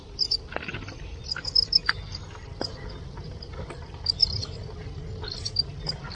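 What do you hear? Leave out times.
Crickets chirping: many short, high chirps in irregular bursts, with a few faint clicks among them.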